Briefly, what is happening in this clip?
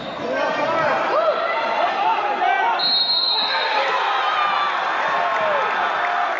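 A basketball game on a hardwood gym court: the ball dribbled and bouncing, sneakers squeaking on the floor in short chirps, and voices of players and spectators shouting and talking.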